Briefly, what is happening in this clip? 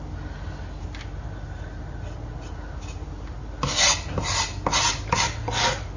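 Large kitchen knife chopping and scraping finely chopped coriander and green chillies on a wooden chopping board.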